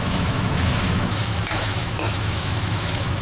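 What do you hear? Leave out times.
Pork kidney slices and vegetables sizzling in a wok in their sauce while a metal spatula stirs and tosses them, scraping and clacking against the wok many times, over a steady low hum.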